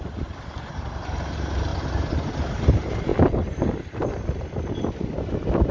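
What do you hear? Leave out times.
A bus's diesel engine running with a steady low rumble, broken by irregular short bursts of noise.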